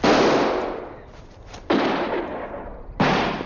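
Three revolver shots, spaced about a second and a half apart, each followed by a long echoing decay.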